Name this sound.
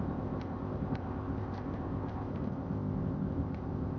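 car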